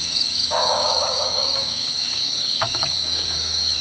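A steady, high, continuous chorus of crickets and other night insects. A band of rustling hiss comes in suddenly under a second in and fades out about two seconds later.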